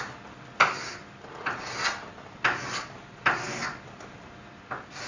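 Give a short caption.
Drawing lines on a lecture board.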